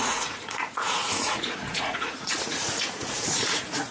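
A man eating noisily from a bowl of rice and pork with chopsticks: several short, loud mouth noises as food is shoveled in, with chewing between them; the loudest comes about three and a half seconds in.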